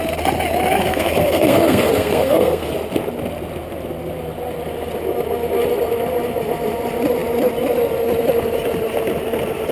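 Radio-controlled electric speedboat running at speed across the water, its motor giving a steady whine that sags slightly in pitch. The whine is loudest, mixed with rushing noise, about one to two seconds in.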